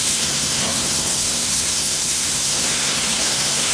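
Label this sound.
steam locomotive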